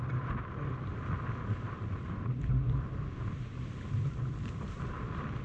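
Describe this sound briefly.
Steady wind noise buffeting the microphone, with choppy water lapping against a small boat's hull.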